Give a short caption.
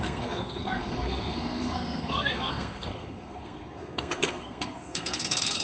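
Boat trailer's hand winch being cranked.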